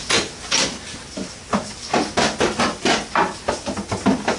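Irregular knocks and thuds of someone running in sneakers on a carpeted floor and slapping or tapping wooden shelves and plastic bins, coming faster in the second half.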